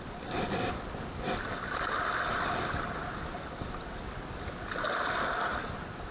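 Fly line being handled at the reel and cast with a fly rod: a few short clicks, then two swishes of about a second each, the second the loudest, over the steady rush of river water.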